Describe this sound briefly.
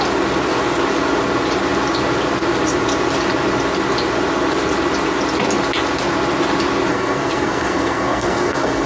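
Bacon sizzling in a frying pan on an induction cooktop.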